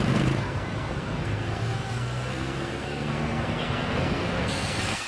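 Road traffic noise, with engines running steadily; the sound cuts off abruptly near the end.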